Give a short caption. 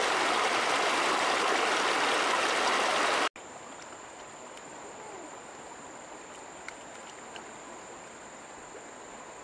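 Shallow river water running over rocks.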